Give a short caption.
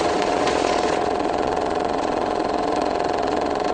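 Super 8 film projector running: a steady mechanical whir and clatter over a constant hum.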